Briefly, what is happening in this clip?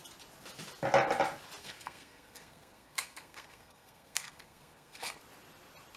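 Paper being handled and folded by hand: light crinkles and small taps.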